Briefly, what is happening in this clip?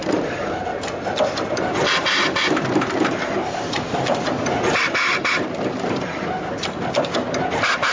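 Automatic wire cut-strip-twist-tinning and terminal crimping machine running through its cycle: continuous fast mechanical clicking and clatter.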